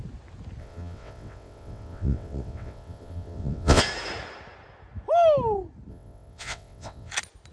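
Henry .45-70 lever-action rifle firing a single shot about four seconds in, a sharp report with a trailing echo. A few sharp metallic clicks follow near the end as the lever is cycled.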